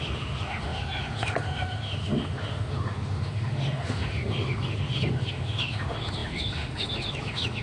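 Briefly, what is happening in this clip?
Ducklings peeping.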